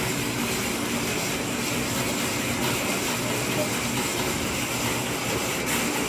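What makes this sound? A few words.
background noise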